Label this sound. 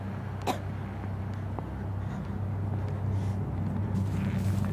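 grass rustling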